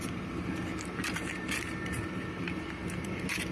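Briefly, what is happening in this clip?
Label slitting machine running: a steady motor and roller hum.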